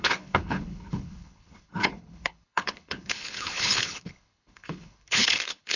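Clicks and knocks of a truck wheel and its lug nuts being handled, then several short bursts of a Milwaukee cordless impact wrench spinning lug nuts, each burst cut off suddenly.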